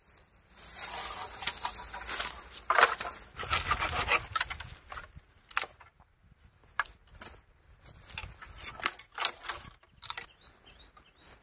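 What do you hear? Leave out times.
Wood being sawn by hand in bursts of rapid back-and-forth strokes.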